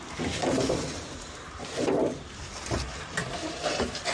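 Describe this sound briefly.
A box spring and wooden junk being loaded into a truck bed: several separate thuds and wooden knocks.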